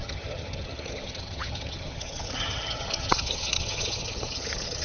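Ribeye steak sizzling in a skillet on a portable gas burner: a steady hiss with crackles that grows stronger a little over two seconds in. There is one sharp click a little past three seconds.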